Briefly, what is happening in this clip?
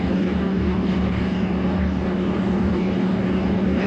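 A heavy engine idling steadily.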